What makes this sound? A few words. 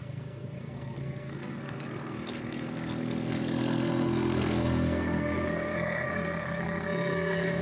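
vehicle engine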